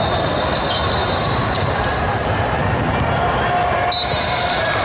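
Ball thudding on a hard gym court, a few sharp hits, over a steady murmur of spectator voices. A short high squeak comes about four seconds in.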